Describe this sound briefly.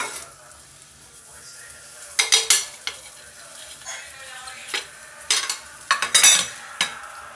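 Freshly popped popcorn being tipped out of a metal pot: the popcorn rustles while the pot clanks and knocks against the dish.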